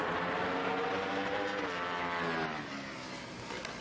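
Motorcycle engine at high revs going past, its pitch falling as it passes, then fading off. A single sharp click about three and a half seconds in.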